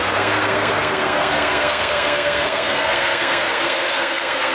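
A field of NASCAR stock cars racing around the banked track, making a continuous loud roar of many V8 engines at speed that eases slightly in the second half.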